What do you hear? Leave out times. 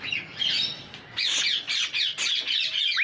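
Indian ringneck parakeets calling.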